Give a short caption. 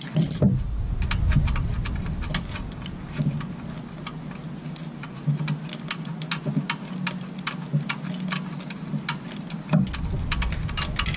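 Light metallic clicking and rattling as a loosened O2 sensor is turned out of a motorcycle's exhaust by hand.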